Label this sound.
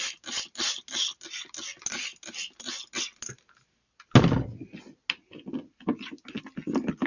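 spray bottle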